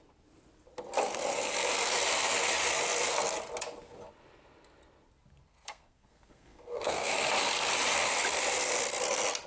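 Singer knitting machine carriage pushed across the needle bed twice, knitting a row each time. Each pass is a rushing mechanical clatter of about two and a half seconds that builds as it goes, with a few light clicks in the quiet between passes.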